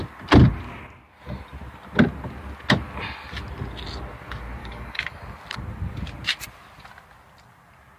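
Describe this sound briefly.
Knocks and clicks of a car's doors and trim being handled.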